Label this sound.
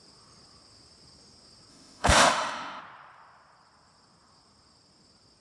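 pistol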